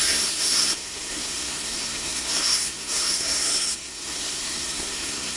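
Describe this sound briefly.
Bench grinder running while a small metal spoon blank is pressed against its grinding wheel in several short passes.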